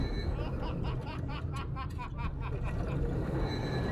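A launched steel roller coaster's train rumbling along its track, heard from on board. About a second in, a quick run of short, evenly spaced bursts rides over the rumble for a couple of seconds.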